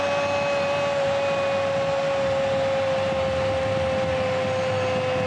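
Spanish TV football commentator's long, held goal shout, one unbroken note sagging slightly in pitch, over stadium crowd noise.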